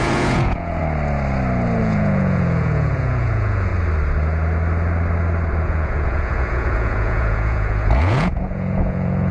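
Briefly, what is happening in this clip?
2016 Corvette C7 Z06's supercharged 6.2-litre LT4 V8 exhaust at the tips in track mode.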